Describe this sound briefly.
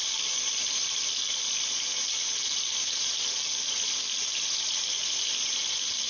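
Bathroom sink faucet running steadily, a thin stream of water splashing onto the drain.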